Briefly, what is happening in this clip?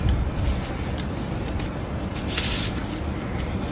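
A sheet of paper being folded and creased by hand: irregular rustles and crisp crackles as the folds are pressed down.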